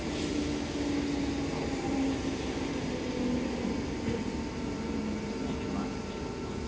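Cabin noise inside an NS SGMm sprinter electric multiple unit: a steady low rumble with a faint steady whine above it.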